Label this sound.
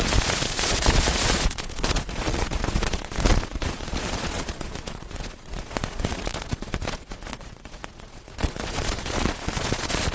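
static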